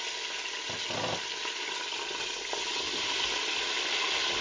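Lamb pieces sizzling steadily in hot oil with whole spices in an aluminium pressure cooker, fried in the oil before anything else is added.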